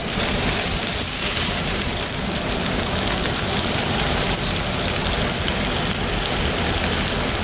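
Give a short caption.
Gochujang-glazed pork belly sizzling on a hot griddle plate.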